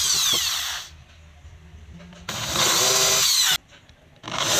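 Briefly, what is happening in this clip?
Small handheld electric drill boring a thin pilot hole into the top of a wooden axe handle, in three short runs, its motor pitch rising as it spins up and falling as it winds down.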